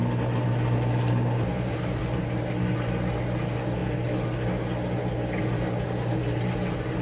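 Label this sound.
washing machine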